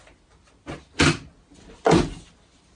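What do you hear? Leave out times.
Plastic parts of a Miele Triflex HX1 cordless stick vacuum clicking and knocking as it is taken apart and reassembled. About eight short, separate clicks and clunks come at irregular intervals.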